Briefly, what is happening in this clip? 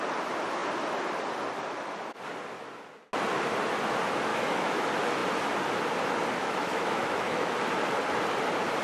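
Shallow mountain river rushing over stony rapids: a steady, even wash of white water.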